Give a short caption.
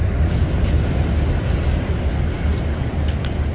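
Steady low rumble of outdoor background noise, with a few faint light clicks scattered through it.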